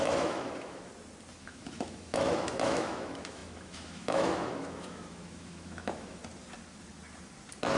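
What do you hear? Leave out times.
Blackboxx Cascade low-noise 40-shot firework battery firing its comets in volleys.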